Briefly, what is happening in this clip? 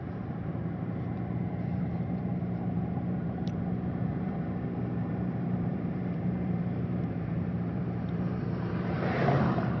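A car's engine and tyres droning steadily, heard from inside the cabin.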